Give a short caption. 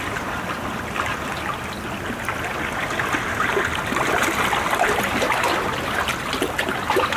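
Steady rush of water with many small scattered splashes, from sprint canoes and their single-bladed paddles cutting through lake water during a race.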